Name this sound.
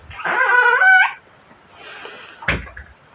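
whine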